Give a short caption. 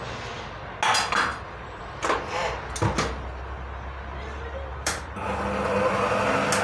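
A few sharp knocks and clicks at the bowl and mixer head.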